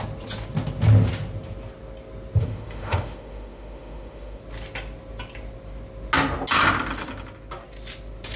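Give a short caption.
Intermittent clatter of objects being handled: scattered light clicks and knocks, with a few louder knocks spread through, over a faint steady hum.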